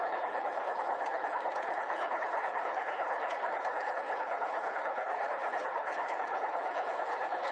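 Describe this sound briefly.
LGB garden-scale model train running along its track, heard from on board at the front: steady rolling noise of wheels and motor, with a few faint clicks over the rail joints, over the constant din of an exhibition hall.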